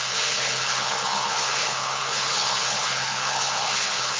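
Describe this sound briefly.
Japanese petrol brush cutter running at high speed as it cuts through weeds.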